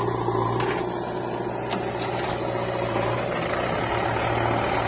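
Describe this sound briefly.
Diesel engines of a Mahindra 475 DI tractor and a JCB 3DX backhoe loader running steadily side by side.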